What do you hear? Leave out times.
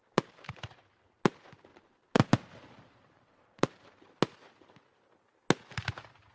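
Professional F3/F4 display fireworks firing.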